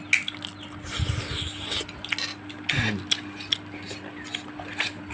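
Spoons and plates clinking in scattered short clicks and knocks during a meal, over a faint steady hum.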